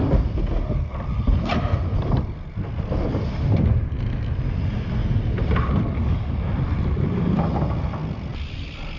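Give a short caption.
BMX bike riding a jump line, heard from a helmet-mounted action camera: a steady low rumble of tyres and wind buffeting the microphone, broken by several hard thumps as the bike lands off jumps and rollers.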